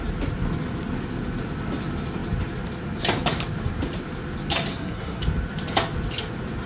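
A few sharp clicks and taps from the barber's tools being handled, in two quick pairs and then singly, over a steady low background rumble.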